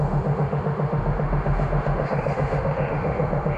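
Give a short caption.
Distant Class 50 diesel locomotive, its English Electric 16-cylinder engine a steady low drone with a fast, even throb, fading slightly.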